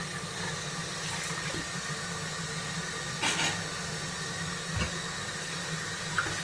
Soundscapes > Indoors
A person is washing dishes in the kitchen. The following equipment was used: Audio-Technica AT2022 microphone, ZOOM F3 recorder.